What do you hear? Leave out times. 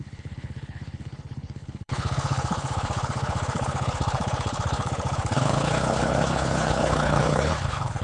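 Dirt bike engine revving hard, its pitch rising and falling over and over as the throttle is worked.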